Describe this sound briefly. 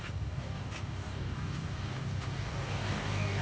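A motor vehicle's engine running.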